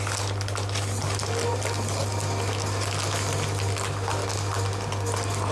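Paper takeaway bag and wrappers rustling and crinkling in irregular small bursts as they are handled and opened, over a steady low hum.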